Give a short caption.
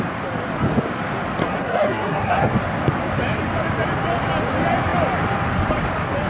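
Distant voices of soccer players and sideline spectators calling out across an outdoor pitch, over a steady rush of wind on the microphone.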